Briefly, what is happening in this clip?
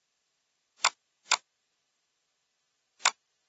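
Computer mouse clicking.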